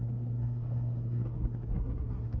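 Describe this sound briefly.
1976 Lancia Scorpion's mid-mounted twin-cam four-cylinder engine, fitted with a hot exhaust cam, running hard at high revs on track, heard from inside the open-roofed cabin.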